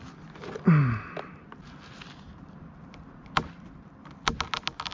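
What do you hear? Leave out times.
A short creak falling in pitch.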